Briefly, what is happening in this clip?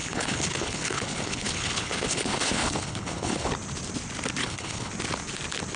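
Plastic parcel wrap and bubble wrap crinkling and tearing as it is sliced open with a utility knife, with many irregular sharp crackles.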